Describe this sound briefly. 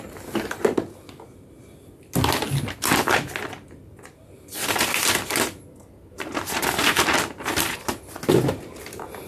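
Hands handling and fitting together the plastic parts of a Black & Decker steam mop: irregular rustling and scraping, with a few sharp clicks as pieces are pushed into place.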